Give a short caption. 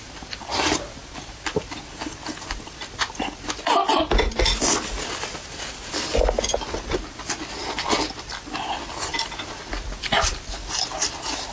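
Close-miked mukbang eating sounds from bowls of very spicy chili-oil soup: irregular slurps, mouth smacks and chopsticks clicking on porcelain bowls, with breaths blown out through pursed lips.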